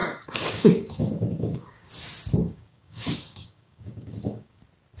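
Shetland sheepdog puppy making short, separate play sounds: a bark at the start, a sharp yip with a falling pitch just under a second in as the loudest, then softer brief sounds.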